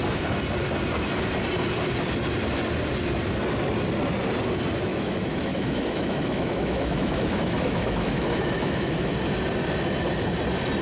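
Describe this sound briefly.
Freight train's tank cars rolling past at steady speed: a continuous rumble with the clickety-clack of steel wheels over the rails, and a faint wheel squeal.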